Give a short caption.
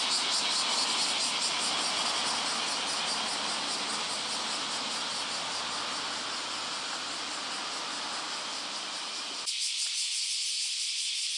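Cicada chorus: a dense, steady high-pitched drone with a fast pulse.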